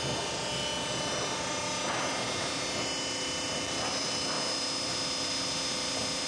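Roll-forming machine for rib-type colour roofing sheet running with a steady mechanical hum, and a few knocks as the metal sheet is handled at the feed end.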